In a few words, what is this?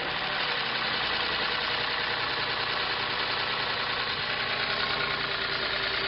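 car engine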